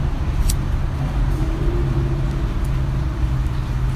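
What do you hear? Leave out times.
Steady low rumble of outdoor background noise like distant road traffic.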